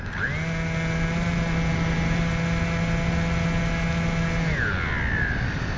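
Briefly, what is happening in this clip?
Brushless electric motor and propeller of an AXN Floater RC plane, recorded onboard over heavy wind rush.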